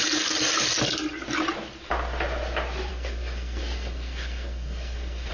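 Bathroom sink faucet running water into the basin, shut off and dying away about half a second in. After that, faint scattered rustles of hands being dried on a hanging cloth towel.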